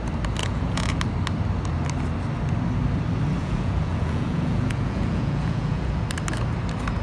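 Clear plastic blister packaging handled and turned in the hands, giving a few light crackles and clicks, over a steady low background rumble.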